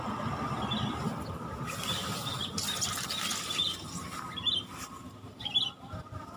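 A small bird chirping, one short call about every second. A rustling noise runs through the middle.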